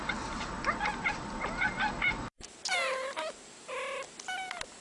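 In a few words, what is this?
cat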